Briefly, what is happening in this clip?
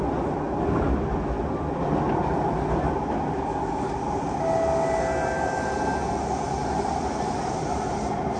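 Cabin noise of a Siemens C651 metro train under way.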